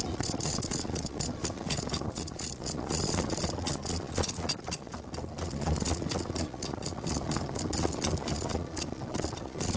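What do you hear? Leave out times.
Bicycle being ridden along a paved path.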